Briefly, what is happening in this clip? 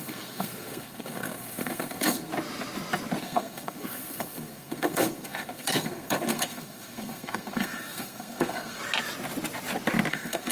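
Scattered sharp clicks and taps from a socket ratchet with an extension and from hard plastic parts being worked by hand, irregular and uneven in loudness.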